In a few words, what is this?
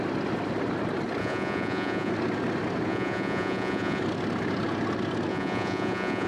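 diesel locomotive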